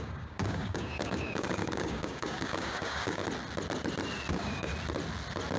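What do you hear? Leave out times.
Fireworks display: a dense, continuous run of bangs and crackling from aerial shells bursting overhead.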